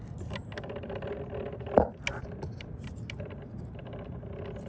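Small mechanical clicks and ticks from handling around an RC helicopter's main gear and drivetrain, with one loud sharp click about two seconds in, over a faint steady hum.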